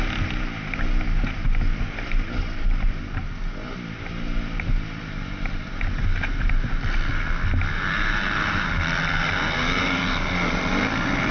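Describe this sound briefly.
Motocross bike engine heard from its own on-board camera, revving up and falling back again and again as the rider works through the gears, with wind and track rumble buffeting the microphone.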